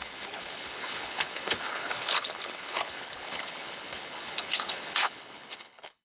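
Scattered sharp clicks and metallic clinks over a faint outdoor hiss, the two loudest about two and a half and five seconds in. The sound fades out about six seconds in.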